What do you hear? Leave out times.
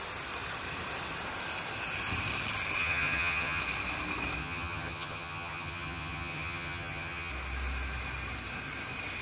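00 gauge model trains running on track.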